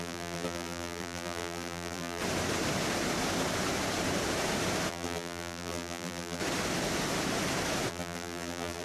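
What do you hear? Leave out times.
Steady rush of a rocky creek pouring over low rock ledges and cascades.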